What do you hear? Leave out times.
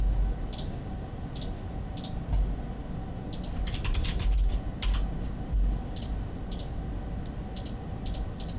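Computer keyboard typing: scattered, irregular keystrokes and clicks, faint, bunching into quicker flurries a couple of times.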